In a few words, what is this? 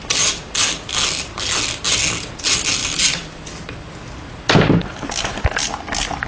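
ratchet wrench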